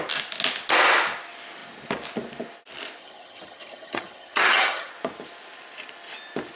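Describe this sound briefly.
L.T. Wright Camp Kitchen knife slicing through acorn squash rind and striking the plastic cutting board: a run of small knocks and clicks.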